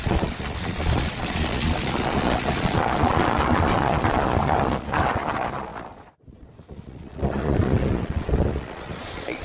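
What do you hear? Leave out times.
Mountain waterfall rushing steadily down rock, with gusts of wind buffeting the microphone.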